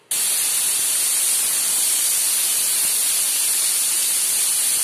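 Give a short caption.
Stovetop pressure cooker whistling: steam hisses out past the weighted vent valve in one loud, steady rush.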